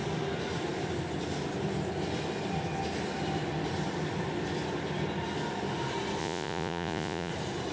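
Steady, unbroken murmur of a large stadium crowd.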